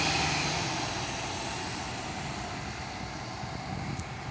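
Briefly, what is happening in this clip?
Volvo B7RLE bus's six-cylinder diesel engine pulling away from a stop and accelerating past.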